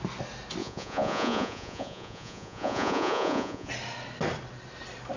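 Flat laced drive belt being handled and pulled through a sawmill's frame and over its pulley: scraping and rubbing of the belt against the metal, with small knocks and one sharp click a little past two-thirds through.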